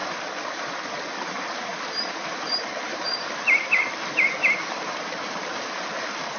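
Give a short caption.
Steady rush of flowing water with a common nightingale singing over it.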